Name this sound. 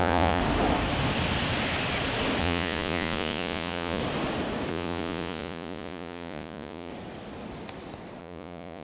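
wind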